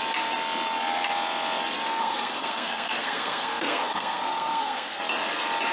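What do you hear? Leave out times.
Electric dog-grooming clippers running with a steady buzz as they trim a puppy's curly coat, with scattered short clicks along the way.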